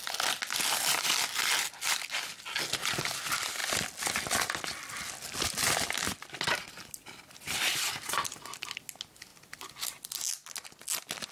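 Yellow padded bubble mailer being torn open and handled, its paper and bubble lining crinkling and tearing in irregular bursts. Near the end, the wrapped cards pulled from inside rustle and crinkle in the hands.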